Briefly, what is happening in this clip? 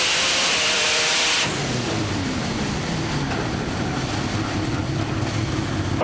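The turbocharged 20B three-rotor rotary engine of a Mazda6 SP drag car, heard from inside the car, idling and revving hard in several cut-together stretches, its pitch climbing and falling repeatedly.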